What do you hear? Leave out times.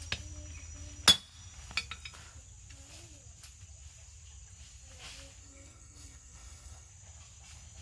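Hand hammer striking a red-hot steel wangkil blade on an anvil while forging it: scattered sharp metallic blows.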